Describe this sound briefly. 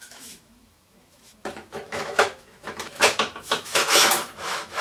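Clicks, knocks and scraping as the DYU T1 e-bike's removable battery pack is handled and slid back into its slot in the frame.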